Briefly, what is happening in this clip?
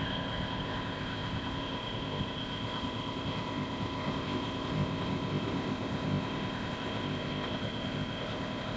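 Helicopter in flight heard from inside the cabin: a steady, unbroken drone of engine and rotor with several steady high-pitched whines laid over it.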